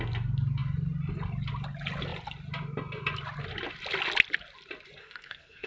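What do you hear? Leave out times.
Hand-milking a water buffalo.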